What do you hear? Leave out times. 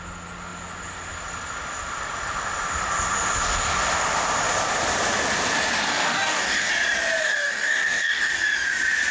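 Express passenger train passing at speed on an electrified main line.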